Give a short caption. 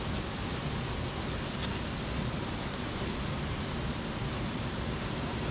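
Steady rush of a waterfall and the stream's running water.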